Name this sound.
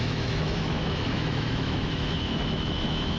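motorcycle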